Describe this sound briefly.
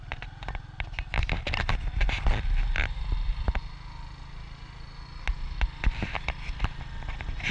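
Boda-boda motorcycle riding over a rough dirt road, recorded on the bike: a steady low rumble of engine, wind and road noise with frequent sharp knocks and rattles as the bike jolts over bumps.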